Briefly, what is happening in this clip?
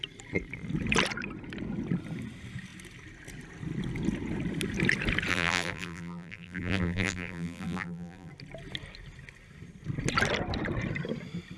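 Scuba breathing heard underwater.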